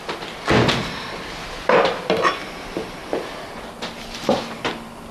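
Knocks and light clatter of kitchen utensils handled on a wooden cutting board: two sharp knocks about a second apart, then a string of lighter clicks and taps.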